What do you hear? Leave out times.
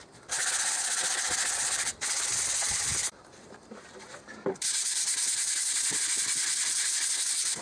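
Hand sanding bare wood with 120-grit sandpaper, the final light sanding before the finish goes on.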